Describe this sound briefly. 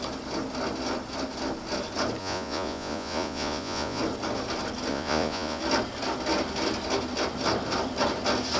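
Poma eight-seat detachable gondola cabin running along its haul rope, heard from inside the cabin: a steady hum with rattling and a few sharp creaks and clicks.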